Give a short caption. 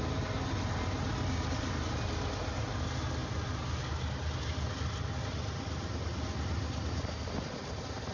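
Union Pacific diesel freight locomotives passing close, their engines droning low and loud.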